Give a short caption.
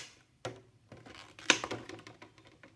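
Clear plastic packaging handled and pulled apart.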